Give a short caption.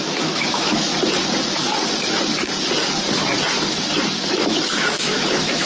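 Hotpot broth bubbling steadily in an electric pot, with scattered small clicks and taps of eating and handling food.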